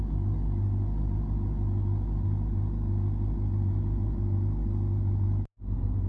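Suzuki GSX-R 600's inline-four engine idling steadily. The sound cuts out for a split second about five and a half seconds in.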